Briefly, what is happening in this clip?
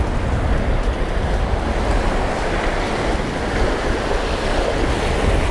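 Surf breaking and washing against the rocks of a jetty, under strong wind buffeting the microphone: a steady, loud rush with a heavy low rumble.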